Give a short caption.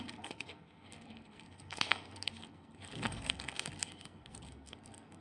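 Cellophane-wrapped cardboard pack of playing cards being handled and worked at to get it open: crinkling of the plastic wrapper with a few sharp clicks and taps.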